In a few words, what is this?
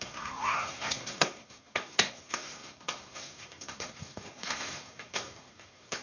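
cow urine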